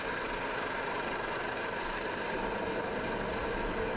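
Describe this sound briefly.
US Coast Guard MH-65 Dolphin twin-turbine helicopter hovering low overhead: steady rotor noise and turbine whine.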